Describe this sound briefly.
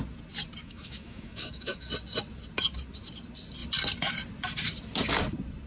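Small wooden parts and strips of wood being handled and set down on a paper-covered table: scattered sharp clicks, taps and short scrapes.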